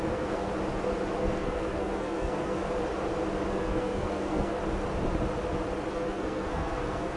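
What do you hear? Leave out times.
Steady drone of a container ship's onboard machinery: a constant hum of several even tones over a low rumble, unchanging throughout.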